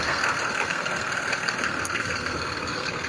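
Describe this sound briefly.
International DuraStar 4400 truck's diesel engine idling steadily.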